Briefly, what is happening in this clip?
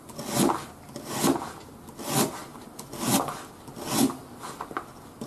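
Kitchen knife cutting a carrot on a cutting board.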